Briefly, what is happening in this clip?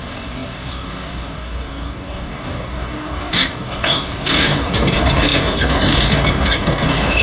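CAT 320EL hydraulic excavator's diesel engine running steadily, with scattered clicks and knocks from the machine.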